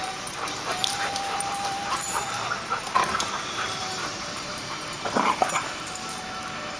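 Two dogs, a golden retriever and a black-and-tan dog, making vocal sounds while play-fighting and mouthing each other, with louder outbursts about two and a half and five seconds in.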